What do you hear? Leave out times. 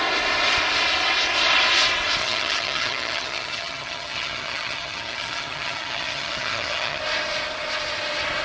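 Motor and propeller of a Tomahawk Futura radio-controlled model plane in flight, a steady pitched drone. It fades a little.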